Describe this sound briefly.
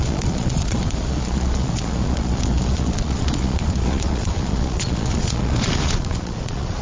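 Small twig campfire burning and crackling, with sharp irregular pops over a steady low rumble.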